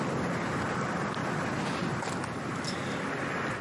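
Steady outdoor noise on the green, with a single light click a little past two seconds in as the putter strikes the golf ball.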